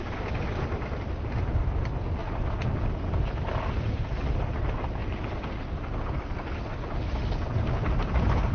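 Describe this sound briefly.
Wind buffeting the camera microphone over the rumble of mountain bike tyres rolling down a dirt trail.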